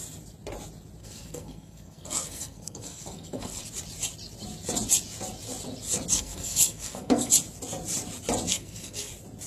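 A person shadow boxing: quick, sharp, hissy breaths and scuffs come in irregular flurries, several a second, busiest in the middle, over a steady low hum.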